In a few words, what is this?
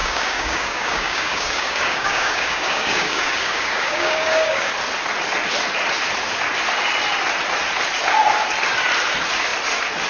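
applause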